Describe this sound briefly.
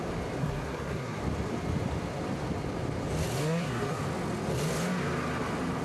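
1999 Chevy Silverado 1500's engine running through its stock exhaust, with catalytic converters and factory muffler, so the note is quiet.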